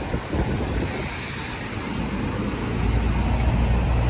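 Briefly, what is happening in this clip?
City street traffic noise.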